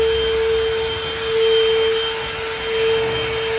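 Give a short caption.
Portable wet/dry shop vacuum running as a blower: a steady motor whine over rushing air as it blows dust off a dirt floor.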